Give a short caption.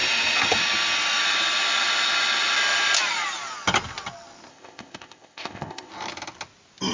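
Handheld electric heat gun blowing steadily, its fan motor whining, while it heats a rubber fuel hose to free it from a fitting.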